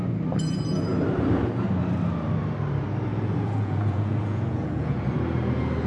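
Ligier JS P4's 3.7-litre Ford Cyclone V6 running at low revs in the pit lane, a steady low engine note. About half a second in there is one sharp metallic click with a short ringing tail.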